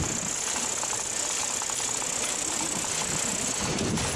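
Steady rush of wind on the microphone with tyre and road noise from a moving bicycle.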